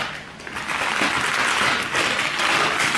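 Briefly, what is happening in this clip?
Gift-wrapping paper rustling and crinkling in quick, irregular crackles as a wrapped present is handled.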